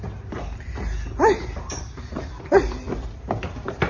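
Footsteps going down concrete stairs, with handheld rumble, and two short high calls about a second and a half and three seconds in that stand out above them.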